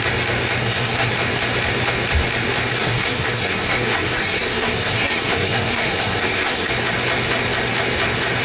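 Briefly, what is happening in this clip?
A small motor running steadily.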